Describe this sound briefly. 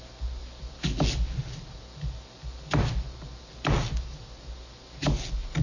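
An 8-inch Damascus steel chef knife slicing through an onion.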